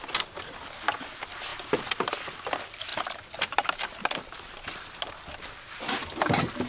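Wooden slatted table, small wooden stools and concrete blocks being handled and set down on ground: irregular knocks and clatters, with a louder cluster of thumps about six and a half seconds in.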